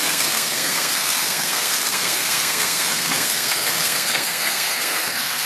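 Heavy rain mixed with hail pouring down in a hailstorm, a loud, dense, steady hiss.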